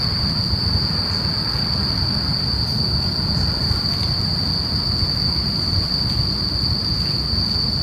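Night chorus of crickets and other insects, one continuous high-pitched trill that holds steady without a break, over a faint low rumble.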